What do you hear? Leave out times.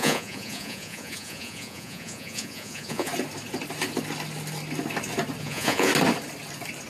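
A cardboard shipping box being opened by hand.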